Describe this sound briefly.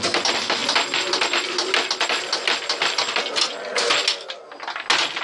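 Pneumatic monster-in-the-box prop firing: a 10-inch air cylinder at 50 PSI jerks the plywood lid so it bangs and rattles against the box in rapid, irregular knocks.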